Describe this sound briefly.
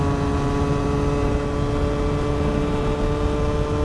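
KTM EXC 125's two-stroke single-cylinder engine held at high revs under full throttle, its pitch climbing slowly as the bike gathers speed, over a heavy rush of wind and road noise.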